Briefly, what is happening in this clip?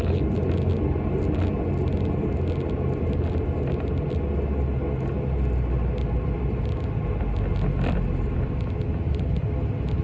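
Cabin noise of an ATR 42-600 turboprop airliner landing: the steady low drone of the propellers and Pratt & Whitney PW127 engines.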